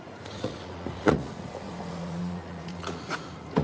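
Power window motor of a Volkswagen Passat wagon running, a steady hum with a sharp click about a second in. A few lighter knocks follow near the end.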